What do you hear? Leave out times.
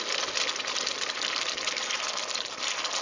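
Risotto rice and onions boiling and sizzling hard in a frying pan just after white wine was poured in: a steady, dense crackle and bubble as the wine cooks off, stirred with a wooden spatula.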